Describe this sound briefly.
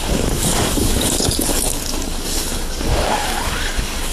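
Snow-covered cardboard being shifted by a gloved hand in a dumpster: soft rustling and crunching.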